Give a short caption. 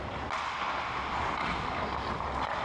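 Ice hockey skates scraping and gliding on the ice, with sharp clacks of sticks and puck, in a large indoor ice rink.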